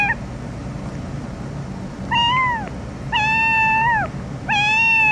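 Young kitten meowing in protest while being handled: a short meow right at the start, then three high-pitched meows about a second apart in the second half, each under a second and arching slightly up then down in pitch.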